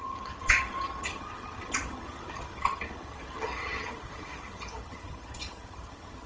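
A few light, irregular clicks and taps of a knife against a wooden cutting board while a chili is being cut.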